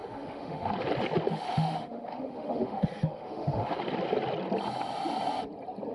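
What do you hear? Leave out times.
A scuba diver breathing through a regulator underwater.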